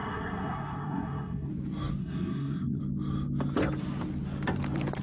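A steady low soundtrack drone, with a brighter ringing tone over it for the first second and a half. A little under four seconds in comes a single sharp click, a car door opening, and near the end a few lighter clicks of footsteps on tarmac.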